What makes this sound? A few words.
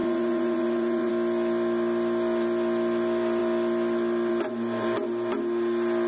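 fuel pump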